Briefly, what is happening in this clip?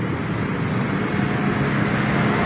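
Street traffic.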